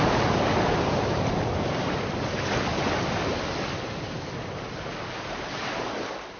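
Ocean surf: a steady wash of breaking waves, slowly growing quieter and fading out to silence near the end.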